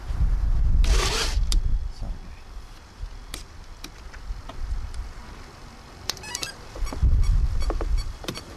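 Hands plugging LiPo battery leads into an RC model airliner's battery bay: scattered plastic clicks and rustling, with a short hissing rush about a second in. Wind rumbles on the microphone in two gusts, near the start and again near the end.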